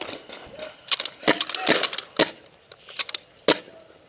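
Paintball markers firing in a speedball game: about eight sharp pops at an uneven pace, starting about a second in.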